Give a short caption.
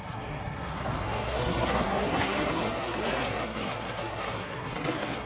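A large vehicle passing close by.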